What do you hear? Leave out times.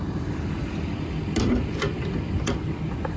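Ford 6.7 L Power Stroke V8 turbo-diesel idling with a steady low rumble.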